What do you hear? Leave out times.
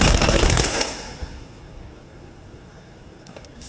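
An impact wrench hammering in bursts, run back and forth on nuts welded onto broken-off bolts to work the rusted bolts out.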